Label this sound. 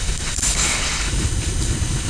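computer mouse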